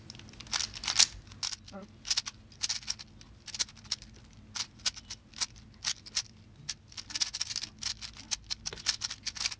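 MoFang JiaoShi MF3RS2 3x3 speed cube turned quickly during a solve: a fast, irregular run of plastic clicks and clacks as the layers turn.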